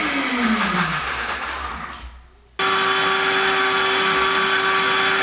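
Countertop blender motor blending a hemp-seed dressing: it is switched off and spins down with a falling whine, stops briefly, then is switched on again about three seconds in and runs at a steady full speed.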